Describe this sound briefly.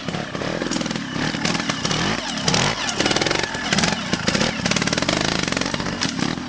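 Scorpa trials motorcycle engine revving up and down in short blips as the bike is ridden over rocks.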